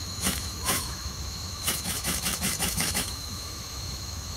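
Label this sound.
fire striker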